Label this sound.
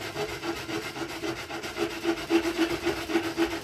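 saw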